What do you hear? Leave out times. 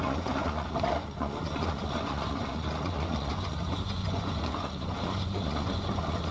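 The 2005 Pontiac Grand Prix demolition car's engine running steadily, heard from inside the stripped cabin as the car is driven. The car is running with a broken subframe, its engine dropped toward the ground.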